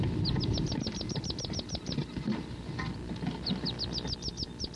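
Wood duck ducklings peeping inside the nest box in two quick runs of high, downward-slurred peeps, about eight a second, with scrabbling and soft knocks as they move about the box.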